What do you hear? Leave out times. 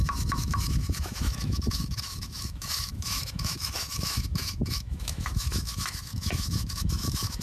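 Hand wire brush scrubbing rust off the hub face and centre bore of an alloy wheel in rapid back-and-forth strokes.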